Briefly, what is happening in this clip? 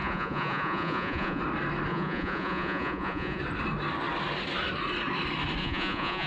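Aviation fuel hose being pulled off its reel and dragged across a concrete ramp.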